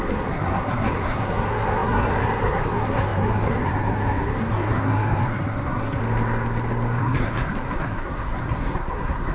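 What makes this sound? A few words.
motorcycle engine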